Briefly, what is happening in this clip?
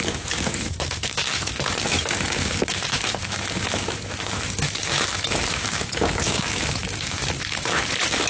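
Blocks of gym chalk (magnesium carbonate) crunching and crumbling as they are crushed, a dense, unbroken stream of crackles.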